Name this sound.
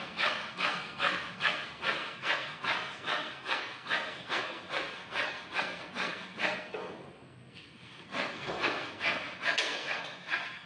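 hacksaw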